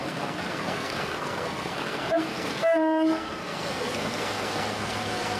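Boat horn: a short pip, then a half-second toot, the loudest sound here, over a steady low engine hum.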